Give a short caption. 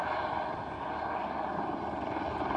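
Airbus EC120B helicopter flying a low display.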